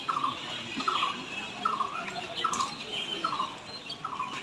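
A bird repeating one short call that falls in pitch, about every 0.8 s, six times over.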